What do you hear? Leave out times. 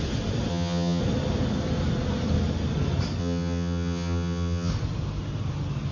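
Steady low rumble of a vehicle on the move, with a few faint ticks.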